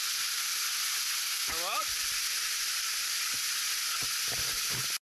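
Small waterfall splashing onto a rock ledge: a steady hiss of falling water, with a short rising voice about one and a half seconds in. The sound cuts off suddenly near the end.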